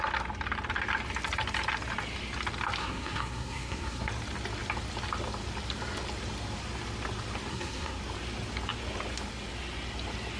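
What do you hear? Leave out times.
Battered chicken pieces deep-frying in hot oil in a frying pan: a dense, steady sizzle and crackle.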